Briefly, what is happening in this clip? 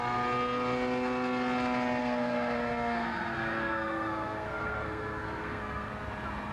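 The two-stroke petrol engine (an MVVS 58 ProSport) of a large RC aerobatic plane, an 86-inch AJ Aircraft ARS-300, running in flight.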